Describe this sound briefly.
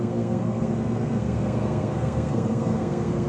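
Many race car engines running together on the grid: a dense, steady idle of several engines at once, with single engines revving up and dropping back now and then.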